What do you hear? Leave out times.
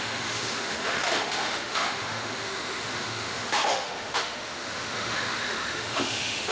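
Metal clanks and knocks from a steel truck fender being worked through a rotary compression bending machine.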